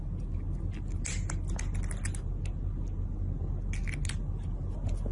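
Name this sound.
cat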